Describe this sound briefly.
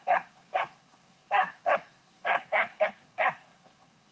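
Hunting dog barking on a rabbit's trail.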